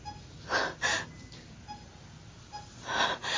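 A woman's tearful, gasping breaths: two pairs of sharp breaths, about half a second in and again near the end. Faint short beeps sound in the background.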